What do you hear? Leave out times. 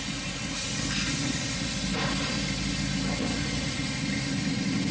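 Rat-rod pickup's carbureted V8 idling with a low, uneven rumble.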